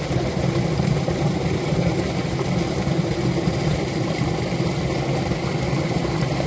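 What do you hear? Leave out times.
Mountain stream water running over and under ice-covered rocks, a steady rush.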